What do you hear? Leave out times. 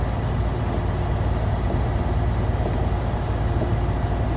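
Inside a semi-truck's cab while driving: the engine and road noise make a steady low drone.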